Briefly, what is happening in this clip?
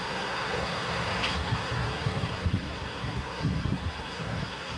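Wind buffeting a camcorder microphone outdoors: an uneven, gusting low rumble that swells and drops, over a thin steady high whine.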